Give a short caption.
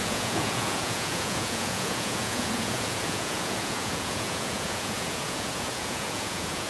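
Waterfall and its stream rushing over rocks.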